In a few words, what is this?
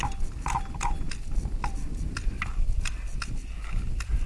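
paintball marker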